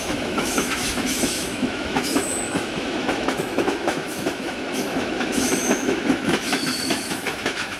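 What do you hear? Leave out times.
Passenger train running along the track, heard from an open door: a steady rush of wind and rolling noise with wheels clicking over rail joints, and brief high squeaks from the wheels now and then.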